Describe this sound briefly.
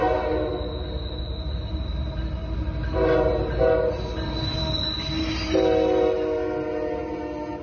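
CSX diesel freight locomotives sounding a multi-chime air horn in several blasts: one long, two short close together.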